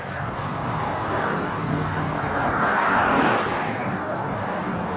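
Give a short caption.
Road traffic passing close by: about five vehicles go past one after another, each a swell of tyre and engine noise that rises and fades.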